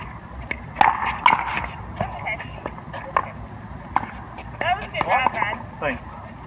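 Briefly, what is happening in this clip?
Paddles striking a plastic pickleball in a rally.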